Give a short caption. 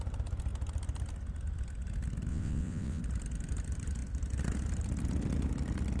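Vintage Harley-Davidson V-twin motorcycle engine pulling away and riding, its low rumble swelling and rising several times as it accelerates through the gears, with wind noise on the rider's camera microphone at road speed.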